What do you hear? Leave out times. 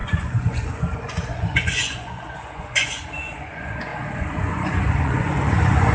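Road traffic: motorcycles running past.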